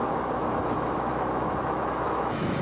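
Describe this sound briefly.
Motor vehicle engine running steadily at low speed under a noisy rush, heard from the moving vehicle.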